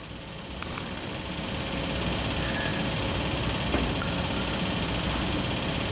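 Steady room noise, a hiss over a low hum, growing gradually louder with no speech, and a few faint ticks.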